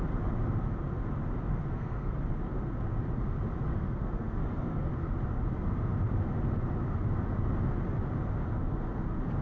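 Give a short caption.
Car cruising at about 59 mph, heard from inside the cabin: steady, even road and engine noise, deepest in the low range, with no changes or separate sounds.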